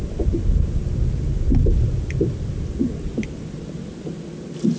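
Low, uneven rumble of wind gusting on the microphone. It swells through the first couple of seconds and dies away, with a few faint ticks over it.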